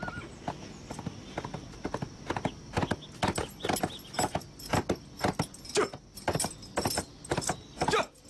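Hoofbeats of a ridden horse approaching, growing louder and more frequent from about two and a half seconds in.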